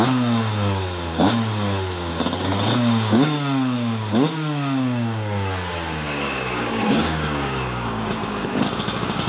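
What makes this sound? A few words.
motorcycle engine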